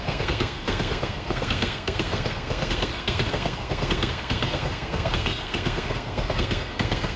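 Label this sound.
passenger train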